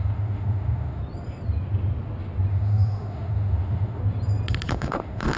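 Gull pecking and knocking at the GoPro camera housing: a low steady rumble, then from about five seconds in a quick run of sharp taps and knocks close to the camera.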